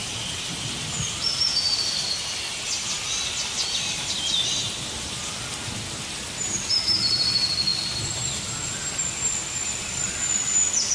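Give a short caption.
Rainforest ambience: a steady high insect drone, with a bird repeating a short call several times, a quick falling whistle that settles on a held higher note.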